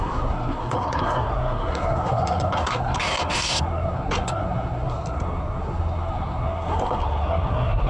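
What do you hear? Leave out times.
Clicks, knocks and rattles as a paramotor's metal frame, prop cage and harness buckles are handled, over a steady pitched hum.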